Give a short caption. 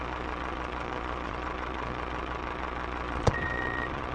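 Tractor engine running steadily.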